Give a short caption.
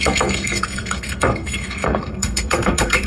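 A metal fork beating eggs in a shallow ceramic dish: fast, uneven clinking and scraping of metal against the dish.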